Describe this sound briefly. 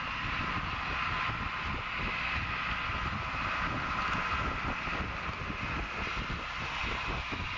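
Steady running noise of a moving vehicle on the road: a continuous low rumble with road and wind noise over it.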